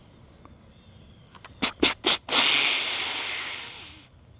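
A whitetail snort-wheeze, the buck's rutting challenge: three or four sharp snorts in quick succession, then one long hiss of breath that fades away. Faint high bird chirps come near the start and again near the end.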